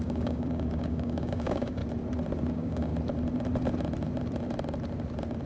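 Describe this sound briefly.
Detroit Diesel Series 60 diesel engine of a 2002 MCI D4000 coach running, heard from inside the bus with a heavy low rumble.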